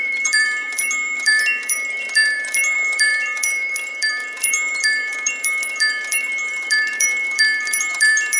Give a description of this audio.
Aluminium windmills with tuned pentatonic chimes. Close-up. Aluminium windmills with tuned pentatonic chimes. Close-up